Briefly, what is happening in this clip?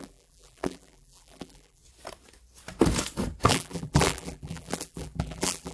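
White fluffy slime squished and pressed by hand, giving rapid sticky clicks and crackles that come in several loud runs with quieter clicking between.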